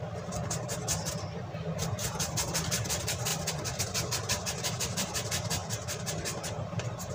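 Green papaya being shredded on a metal hand grater over an aluminium pot: quick rhythmic rasping strokes, about six a second, in a short run, then a long run, then a short run near the end. A steady low hum runs underneath.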